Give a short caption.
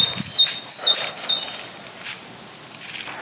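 A German shorthaired pointer moving about, its paws scuffling and thumping softly in short irregular bursts. A faint high chirping repeats throughout.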